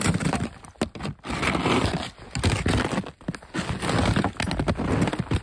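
Ski touring boots stepping into the bindings of skis in chunky snow: snow crunching and scraping under the boots, with several sharp clicks and knocks of boot on binding.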